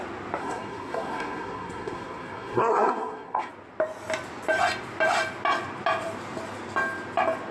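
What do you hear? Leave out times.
A spatula scraping thick custard out of a pan into a glass bowl.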